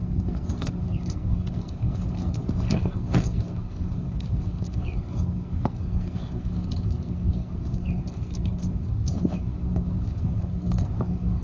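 Eastern box turtles biting and tearing at a dead brown rat: scattered sharp clicks and crunches of beaks on the carcass, the loudest about three seconds in.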